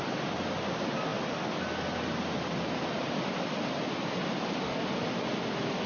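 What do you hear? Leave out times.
Large waterfall plunging into a deep rocky gorge: a steady, unbroken rush of falling water.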